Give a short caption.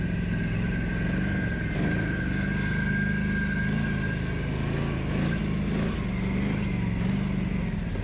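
Quad bike (ATV) engine running under changing throttle while riding off-road, with a steady high-pitched whine that drops out a couple of times.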